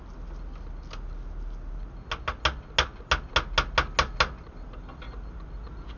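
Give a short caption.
A utensil scraping and clicking against a frying pan as rice and sausage are stirred.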